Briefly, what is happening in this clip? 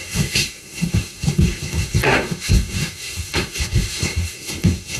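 Hands working yeast donut dough on a laminate worktop: a few scattered knocks.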